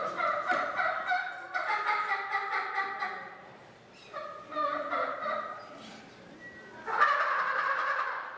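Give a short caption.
A turkey call worked in a calling contest, imitating a wild turkey: about eight bursts of rapid, repeated notes with short pauses between them.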